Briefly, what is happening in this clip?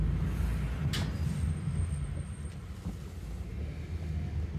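Car cabin noise while driving: a steady low rumble of engine and tyres.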